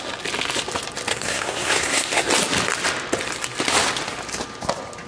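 Clear plastic wrapping crinkling and rustling in the hands as a new rubber inner tube is unwrapped from it, dying away near the end.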